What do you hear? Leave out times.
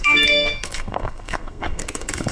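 Close-miked eating sounds: wet mouth clicks and chewing.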